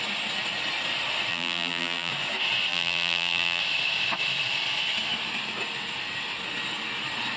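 Sawmill circular saw bench running with a steady, high hiss-like whine that gets a little louder from about two and a half seconds in.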